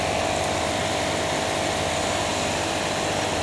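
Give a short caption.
Aquarium pump running: a steady hum and hiss with a constant mid-pitched tone.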